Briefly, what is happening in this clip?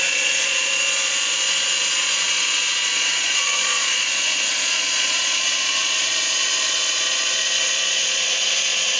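Electric angle grinder with a diamond blade cutting stone slabs: a steady, high whine whose pitch wavers up and down as the blade bites into the stone.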